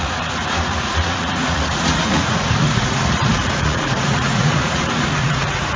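OO gauge model A3 steam locomotive hauling an express of maroon coaches past on the track: the steady low hum and rumble of its electric motor and wheels, growing a little louder in the middle as the train runs by.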